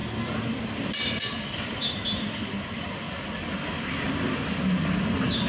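Double-deck electric tram running toward the listener on its rails, a low rumble that grows louder from about four and a half seconds in. Two sharp clicks come close together about a second in, and birds chirp now and then.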